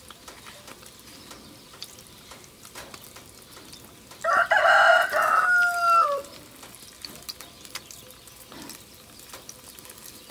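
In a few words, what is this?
rooster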